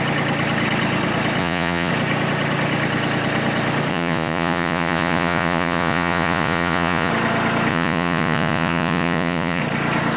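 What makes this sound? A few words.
tractor engine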